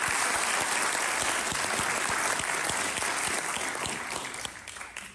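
Audience in a hall applauding, dense steady clapping that tapers off near the end and cuts off.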